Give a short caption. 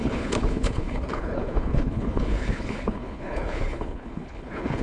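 Mountain bike riding fast down a rough, rocky dirt trail: the tyres rumble over the ground while the chain and frame rattle and knock over the bumps.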